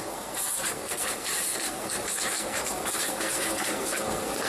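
Felt-tip marker scratching and squeaking across flip-chart paper in a quick run of short strokes as words are written, starting about half a second in.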